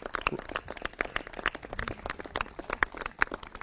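A small group of people clapping: scattered, irregular hand claps of brief applause.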